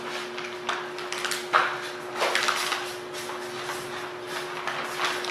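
Clear plastic zipper pouch rustling and crinkling as it is handled on a table, in a run of short irregular crackles and scrapes, over a steady low hum that cuts off near the end.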